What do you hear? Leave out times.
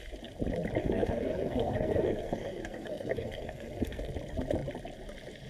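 Scuba diver breathing through a regulator underwater.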